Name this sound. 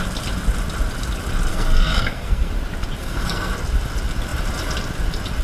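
water spray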